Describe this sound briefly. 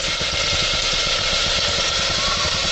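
Chopped red onion frying in hot oil, a steady soft sizzle with fine crackling.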